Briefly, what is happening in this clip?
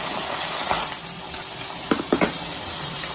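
Ham slices frying in a pan, a steady sizzling hiss.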